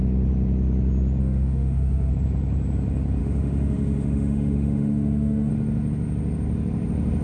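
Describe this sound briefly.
Semi truck diesel engine pulling hard up through the gears, heard from inside the cab. A high whine climbs as the revs build and drops away at each upshift.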